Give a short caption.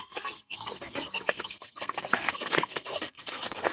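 A flock of black-meat chickens clucking and calling steadily while feeding, with many short, high, falling peeps throughout.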